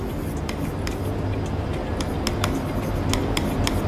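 Someone writing by hand: scattered short ticks and scratches of the pen, a few a second, over a low steady hum.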